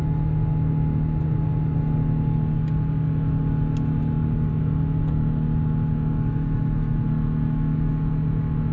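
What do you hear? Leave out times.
Steady cabin drone of an Airbus A350 in flight, from its Rolls-Royce Trent XWB engines and the airflow over the fuselage, heard inside the cabin.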